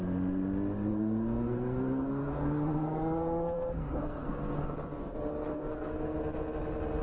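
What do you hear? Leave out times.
Small 110cc commuter motorcycle engine heard from the rider's seat.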